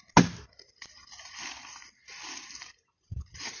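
Dry twigs, brush and branches crunching and rustling irregularly as stakes are worked loose from a dry jurema tree, with a sharp crack about half a second in.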